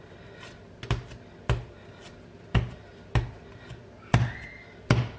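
A large block of cold bread dough being thumped down onto a stone countertop by hand as it is shaped: about six dull thuds, half a second to a second apart.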